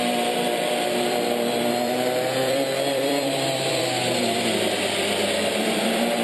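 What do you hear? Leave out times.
A minimoto's small two-stroke engine, heard from on board the bike. Its pitch rises and falls over and over as the throttle is opened and closed through the corners.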